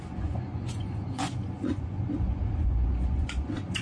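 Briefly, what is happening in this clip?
Close-miked eating by hand: open-mouthed chewing and lip smacks as he eats rice and mutton intestine curry, with wet squishing of rice being mixed by fingers on a banana leaf.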